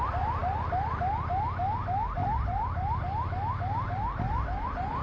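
Ambulance siren in fast yelp mode: a short rising whoop, repeated about four or five times a second without a break.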